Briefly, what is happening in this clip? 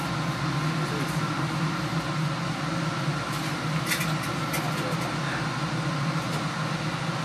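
Steady low mechanical drone of a kitchen extractor hood fan running over a charcoal grill, with a few faint clicks of metal skewers.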